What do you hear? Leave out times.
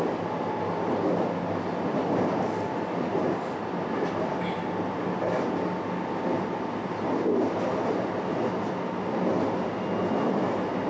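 Running sound inside the motor car of a JR West 321 series electric train. The traction motor whine rises steadily in pitch as the train gathers speed.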